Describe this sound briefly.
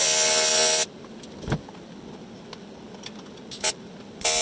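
AC TIG welding arc buzzing on aluminium.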